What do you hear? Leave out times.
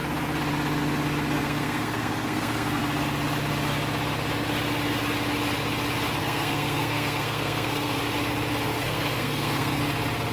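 A Nishikawa diesel engine running steadily, driving a rice milling machine as paddy is milled.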